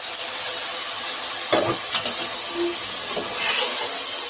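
Yogurt-marinated chicken sizzling and frying as it is tipped into browned onions in hot ghee in a metal pot, with a few short knocks about halfway through.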